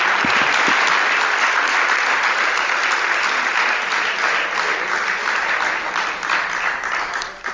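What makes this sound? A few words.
applause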